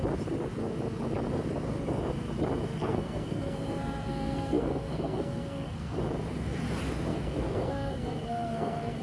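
Vehicle engine and road noise while driving, with wind buffeting the microphone.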